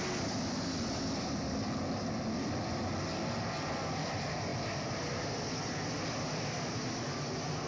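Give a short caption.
A pack of 305 sprint cars' small-block V8 engines racing at full throttle on a dirt oval, a loud, continuous mass of engine noise rising and falling in pitch.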